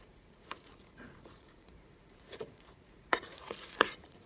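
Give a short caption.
Plastic rice paddle scooping and turning freshly cooked rice in a rice cooker's inner pot: soft scrapes and scattered light taps.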